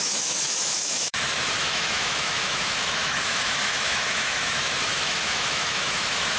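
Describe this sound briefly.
Waterfall: a steady rush of water falling over rock.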